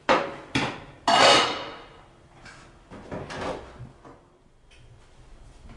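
Kitchen clatter: a pan and cupboard knocking and clanking several times. The loudest clank comes about a second in, with a short ring, and softer knocks follow a couple of seconds later.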